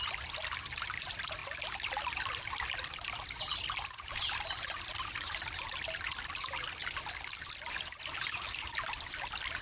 Court-St.-Étienne, Belgique - A river
A small river, called "Le Ry d'Hez".